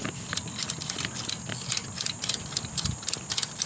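A ratchet strap being cranked tight by hand: the ratchet clicks quickly and unevenly, about five clicks a second, as it draws the portable garage's fabric cover taut around the frame.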